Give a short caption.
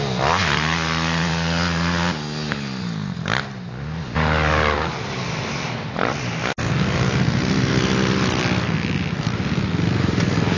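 Small single-cylinder four-stroke pit bike engine revving hard on a motocross track, its pitch repeatedly climbing and dropping as the rider accelerates and backs off over the jumps.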